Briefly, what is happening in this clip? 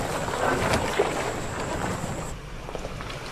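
Four-wheel-drive vehicles driving off-road in a series of short clips: engines working over a rough, rocky track and water splashing through a creek crossing.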